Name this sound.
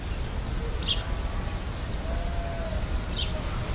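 bird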